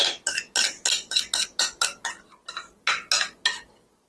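A spoon scraping and knocking against a mixing bowl, about a dozen short strokes in quick succession, as the last of the lemon pudding is scraped out.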